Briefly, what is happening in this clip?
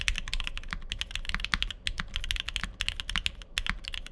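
Typemaster 180 mechanical keyboard with a polycarbonate plate, lubed and filmed Alpaca V2 linear switches and Durock V2 stabilizers, typed on steadily. Key presses follow in quick runs.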